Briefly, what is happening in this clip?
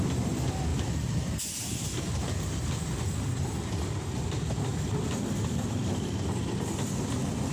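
Indian Railways electric multiple-unit suburban local train passing close by: a steady loud rumble and rattle of its wheels on the rails.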